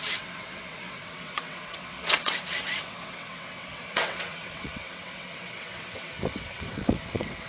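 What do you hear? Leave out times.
Cordless power driver run in several short bursts, spinning out the bolts of an outboard's intake manifold, with knocks of tools and metal parts being handled in between. A steady low hum runs underneath.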